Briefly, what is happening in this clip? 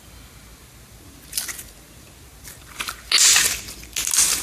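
Clear green slime with small confetti pieces being squeezed and pressed by hand, giving a few short, sharp bursts of sound.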